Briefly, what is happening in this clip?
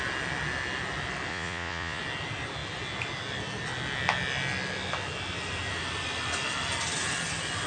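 Electric hair clipper running with a steady, even buzz while cutting short hair over a comb.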